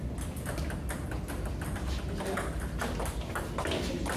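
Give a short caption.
Table tennis rallying: a celluloid-type ball clicking sharply off paddles and the tabletop in quick runs of hits, with short pauses between points.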